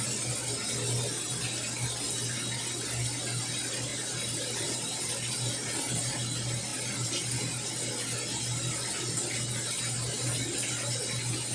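Samsung washing machine filling: a stream of water pouring into the stainless steel drum onto the clothes, a steady splashing hiss over a low, fluttering hum.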